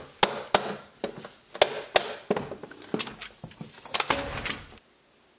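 A run of sharp knocks and thumps, roughly two a second and uneven, with a rougher scuffling stretch just before they stop abruptly about four and a half seconds in.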